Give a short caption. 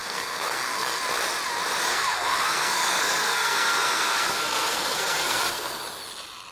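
Power drill boring through the side of a black plastic 5-gallon bucket to make the overflow hole.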